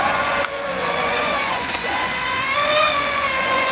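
Brushless electric RC speedboat motors whining at speed across the water, the high whine wavering up and down in pitch with the throttle.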